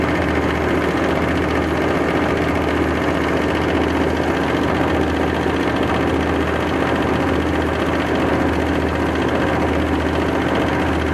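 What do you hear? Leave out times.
Rice-husk bran grinding mill running steadily under load, grinding husks into fine bran, with a constant mechanical drone and low hum.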